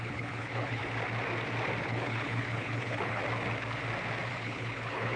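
Boat engine running steadily under way: a low, even drone with a rush of water and hiss over it.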